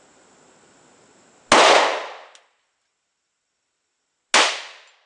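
Two 9mm pistol shots from a Polymer 80 Glock 19 build, a little under three seconds apart, each ringing out briefly.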